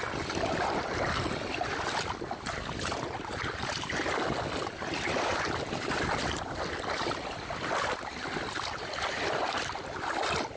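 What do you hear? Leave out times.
Bare feet splashing through shallow seawater at the water's edge, a slosh with each step over the wash of small waves.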